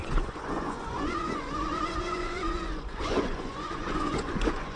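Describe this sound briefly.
Electric motor of a Throne Srpnt 72-volt electric dirt bike whining as it is ridden.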